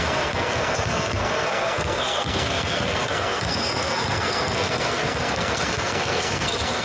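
Basketball game in play: a ball bouncing on the court amid the steady din of a gym, with a few short high squeaks from sneakers on the floor.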